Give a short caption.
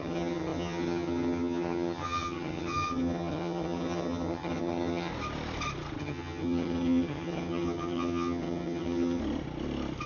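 KTM EXC 250F's single-cylinder four-stroke engine running under constantly changing throttle, its pitch rising and falling, with a few short clattering knocks.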